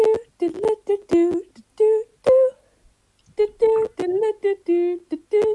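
A voice humming and vocalising a simple piano tune in short, separate notes, imitating piano playing. There is a short pause about halfway through.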